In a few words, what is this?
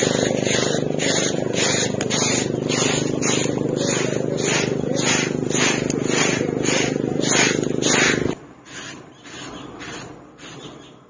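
broom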